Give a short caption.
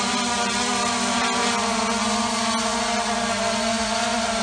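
Xiaomi Mi Drone quadcopter hovering low, carrying an SJ4000 action camera on top as extra payload: a steady propeller buzz whose pitch wavers slightly.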